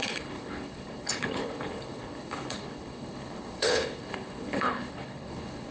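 Plastic LEGO bricks clicking as they are handled and pressed onto a model car on a wooden table: about five short sharp clicks, the loudest a little over three seconds in.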